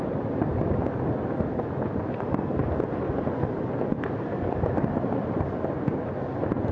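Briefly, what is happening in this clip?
A large fireworks display, with many aerial shells bursting in quick succession. The bursts merge into a continuous rumble, with occasional sharper cracks.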